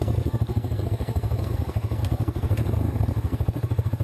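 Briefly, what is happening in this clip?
1985 Honda ATC 250SX three-wheeler's single-cylinder four-stroke engine idling with a steady, fast pulsing, heard close up from the machine itself, with a few light clicks.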